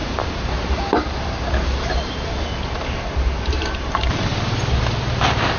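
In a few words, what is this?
ambience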